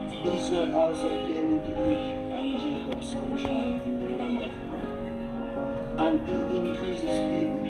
A boy from Gambia listens to a Jamaican pentecostal preacher on his boombox